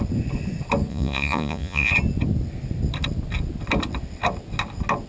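Hand screwdriver driving the screws that hold an aircraft's turtle deck cover, giving a string of sharp, irregular clicks that come faster in the second half. Low wind rumble on the microphone underneath.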